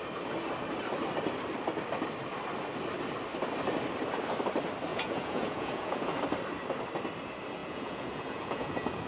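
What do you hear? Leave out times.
Passenger coaches of a steam-hauled excursion train rolling past at close range, wheels clattering over the rail joints.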